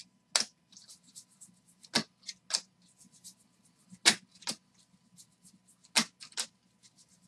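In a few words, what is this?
trading cards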